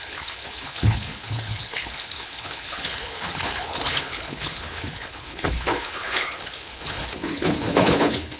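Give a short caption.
A short straw hand broom brushing ash off the metal base of a sheet-metal wood stove into a metal dustpan: repeated light scraping strokes and clinks, with a few sharper knocks.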